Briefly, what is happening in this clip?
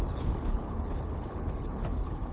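Steady car engine and road rumble from moving vehicles, heavy in the low end, starting with a short rising engine note.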